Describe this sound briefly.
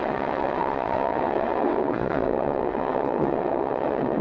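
Train running along the line: steady wheel and running noise from the front of the train.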